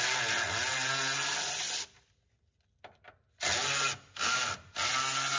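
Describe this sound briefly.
Power tool spinning out 13 mm bolts in several bursts.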